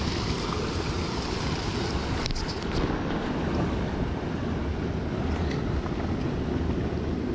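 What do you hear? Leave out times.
Steady wind noise buffeting the microphone, over the wash of river water.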